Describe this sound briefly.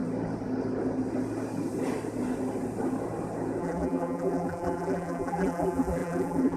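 New York City Subway R68 train cars rolling past along the platform track: a steady loud rumble of steel wheels on rail under a constant low hum.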